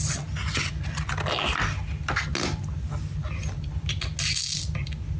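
Paper pages of a paperback book being handled and turned, with several short rustles.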